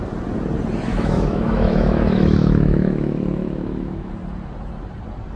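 A motor vehicle's engine swells as it passes close by, loudest one and a half to two and a half seconds in and then fading. Steady road noise runs underneath.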